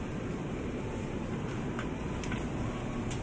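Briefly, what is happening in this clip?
Steady low hum and rumble of a supermarket's refrigerated display case and air handling, with a few faint clicks as milk bottles are handled on the shelf.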